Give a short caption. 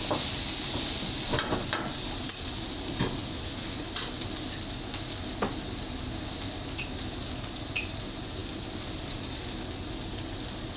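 Food sizzling in hot oil in a pan while being stirred, with scattered clicks and scrapes of the utensil against the pan.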